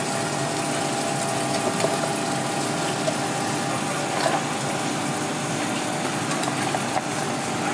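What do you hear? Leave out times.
Steady kitchen background of hiss with a constant hum.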